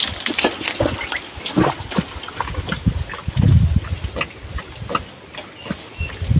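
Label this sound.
horse drinking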